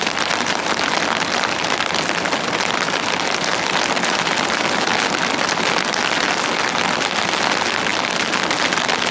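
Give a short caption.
Steady rain falling.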